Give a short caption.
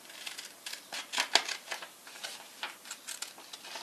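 Scissors cutting through paper: a run of short, irregular snips in clusters with brief pauses between.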